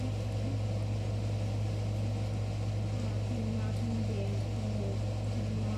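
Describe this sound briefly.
A steady low hum runs throughout, with faint, broken voice sounds behind it.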